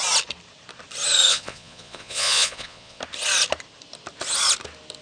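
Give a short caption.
Cordless drill-driver driving pocket-hole screws into plywood.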